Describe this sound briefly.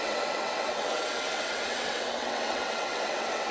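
Merax FE-50 magnetic base drill running steadily while its cutter bores through steel plate, with a motor whine that wavers slightly in pitch under the cutting load.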